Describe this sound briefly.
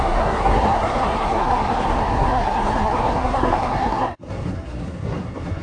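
Express passenger train running at speed, heard from the side of a moving coach: steady rushing wind and rolling noise with wheels knocking over rail joints.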